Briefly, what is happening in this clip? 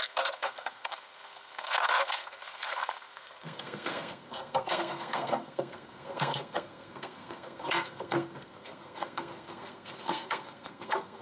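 Irregular clicks, clinks and rattles of metal parts being handled as an old valve wire recorder's metal chassis and panels are taken apart and lifted out of its case.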